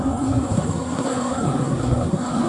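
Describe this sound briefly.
Radio-control model jet's miniature turbine engine running as the plane taxis.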